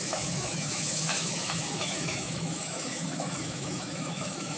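Steady hum and hiss from a gas stove with a wok cooking on it, the range hood running overhead, with a few light scrapes of a wooden spatula stirring in the wok.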